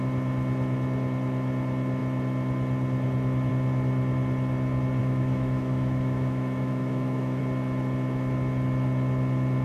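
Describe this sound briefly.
Steady electrical hum: one strong low tone with many fainter steady tones stacked above it, unchanging throughout, with no other sounds.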